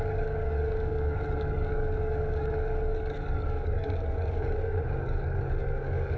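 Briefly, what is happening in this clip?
BMW K1600 GTL's inline-six engine running at road speed, its pitch rising and falling gently with the throttle through the bends, under heavy wind noise on the mounted camera's microphone.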